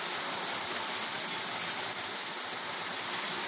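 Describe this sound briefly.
A 2 hp electric centrifugal pump running steadily, its discharge pouring a strong jet of water into a tank: a continuous rushing splash of water with the pump running under it.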